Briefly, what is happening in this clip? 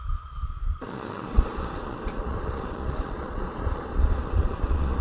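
Wind buffeting the microphone with a low rumble.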